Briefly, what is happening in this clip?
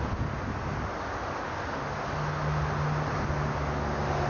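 Airbus A380's four jet engines rumbling on final approach, with gusty wind buffeting the microphone.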